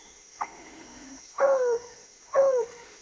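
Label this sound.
dog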